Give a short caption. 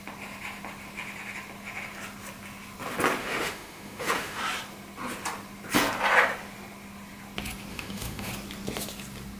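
Cardboard pattern pieces being handled, cut and traced with a pencil.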